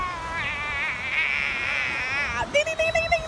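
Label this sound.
child's voice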